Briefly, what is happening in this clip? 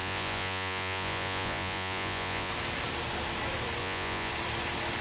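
Lockheed C-5 Galaxy's four turbofan engines heard as a steady, even jet roar from the airborne transport.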